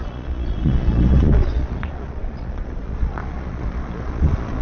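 Street ambience with a few irregular knocks and low thumps, the loudest about a second in, and faint clicks after.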